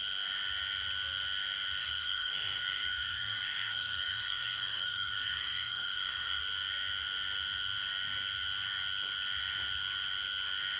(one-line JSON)
{"title": "Koforidua, Ghana - Bonya Amphibians", "date": "2021-08-22 20:15:00", "description": "Variations of amphibian acoustic phenomena documented in Ghana. Specific species will be identified and documented off and onsite. Acoustic Ecologists are invited to join in this research.\n*This soundscape will keep memory of the place since biodiversity is rapidly diminishing due to human settlements.\nRecording format: Binaural.\nDate: 22.08.2021.\nTime: Between 8 and 9pm.\nRecording gear: Soundman OKM II with XLR Adapter into ZOOM F4.", "latitude": "6.07", "longitude": "-0.24", "altitude": "176", "timezone": "Africa/Accra"}